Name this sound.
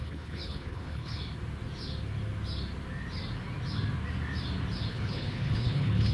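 bird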